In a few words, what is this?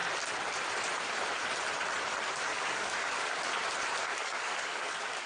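applause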